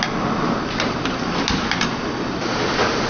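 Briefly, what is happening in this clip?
Kitchen clatter of pots, bowls and utensils: many separate sharp clinks and knocks at an uneven pace over a steady low hum.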